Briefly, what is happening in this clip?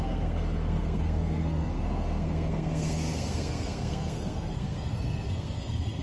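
ScotRail Class 158 diesel multiple unit arriving at the platform.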